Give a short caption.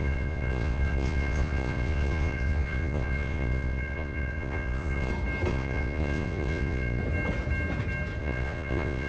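Freight train of tank cars and autorack cars rolling past at low speed, its wheels clacking irregularly over rail joints. A steady high tone runs underneath throughout.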